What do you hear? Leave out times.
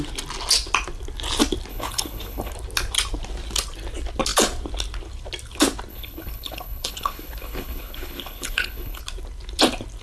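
Close-up chewing and wet lip smacks of people eating a seafood boil of shrimp, lobster and crab with their fingers, with irregular sharp smacking clicks and finger-sucking.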